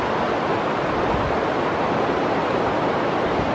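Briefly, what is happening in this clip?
Steady rushing of a fast river, an even wash of water noise, with a few scattered low bumps.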